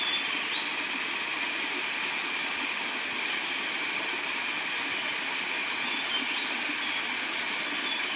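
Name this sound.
waterfall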